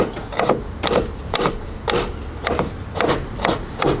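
Kitchen knife slicing gherkins on a wooden chopping board: the blade knocks on the wood with each cut, in an even rhythm of about two cuts a second.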